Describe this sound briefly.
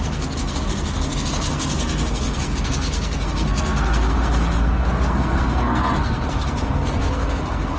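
Acrylic paint being scrubbed onto a sketchbook page with a small paintbrush.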